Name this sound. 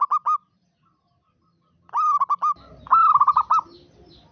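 zebra dove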